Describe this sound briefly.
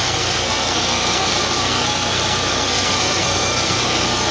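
Tractor-powered wheat thresher running steadily.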